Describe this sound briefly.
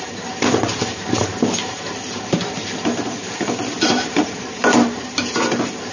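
Steel spoon knocking and scraping against a stainless steel pot as fish pieces in a thick masala are stirred.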